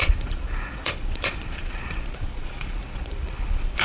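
Paintball markers firing: a few single sharp pops spaced a second or more apart, over a low rumble.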